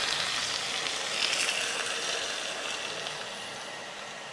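Hot sunflower oil sizzling and bubbling as it is poured from an enamel pot into glass jars of fried zucchini, garlic and dill. The hiss is loudest at the start, swells again about a second in, then dies away.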